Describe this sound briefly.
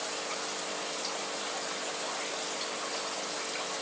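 Aquarium filter and pump running: a steady rush of moving water with a constant hum underneath.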